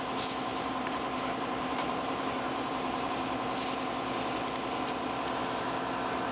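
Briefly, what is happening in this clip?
A large vehicle engine idling steadily, with a few faint clicks over it.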